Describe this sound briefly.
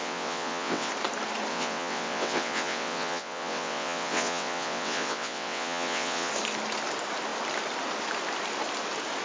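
Steady rain falling, with many sharp individual drop strikes ticking close by over a dense, even hiss.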